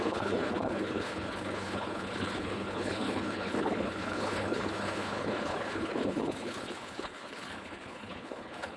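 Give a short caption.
Small 6 HP Tohatsu outboard motor running steadily as the boat moves over choppy water.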